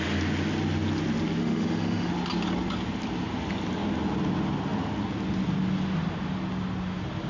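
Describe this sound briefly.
Porsche Taycan 4S electric car rolling slowly past at low speed: a low, steady electric hum that steps up in pitch.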